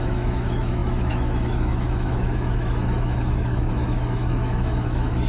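Steady, loud drone of running machinery with a constant low hum, engine-like, from the equipment of an automatic pipeline welding station.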